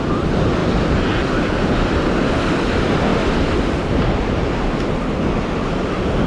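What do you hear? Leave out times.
Ocean surf breaking and washing up on a sandy beach, a steady rushing noise, with wind buffeting the microphone.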